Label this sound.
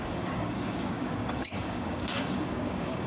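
lovebird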